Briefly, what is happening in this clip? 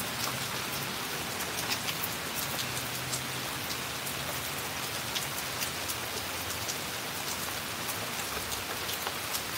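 Steady rain falling: a constant hiss with many individual drops ticking close by.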